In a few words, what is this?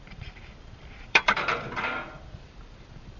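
rollover simulator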